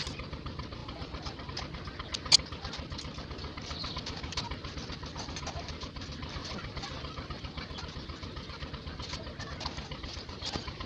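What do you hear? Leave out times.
Light metallic clicks and rattles of welded wire mesh being handled and fitted onto a PVC pipe cage frame.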